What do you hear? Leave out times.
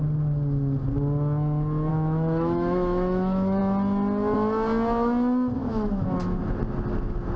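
Toyota Celica T-Sport's 1.8-litre four-cylinder VVTL-i engine heard from inside the cabin under hard acceleration on track.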